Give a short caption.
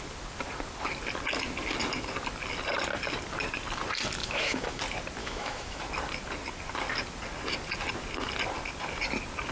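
Chewing and biting of sauced fried chicken wings and rice, with scattered short crunches and clicks.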